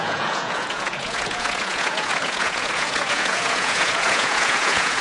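Audience applauding, a dense patter of claps that swells slightly toward the end.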